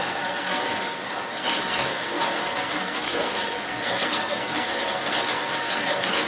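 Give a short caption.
Stick-welding arc from a 3.2 mm E6013 rod at 130 A laying a bead on rusty steel pipe: a steady hiss broken by many irregular sharp crackles and pops.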